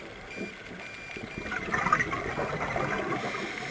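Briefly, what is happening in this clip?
Scuba breathing underwater.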